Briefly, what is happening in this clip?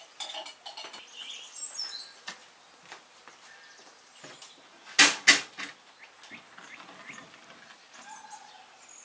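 Kitchenware clinking and knocking as bowls and dishes are handled on a counter.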